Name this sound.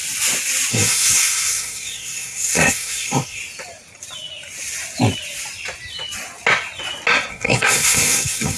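pig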